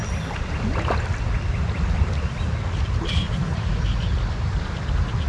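Steady rush of a flowing trout stream, with a few faint clicks in the middle.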